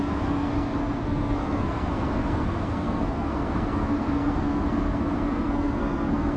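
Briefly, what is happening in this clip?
Downtown street traffic.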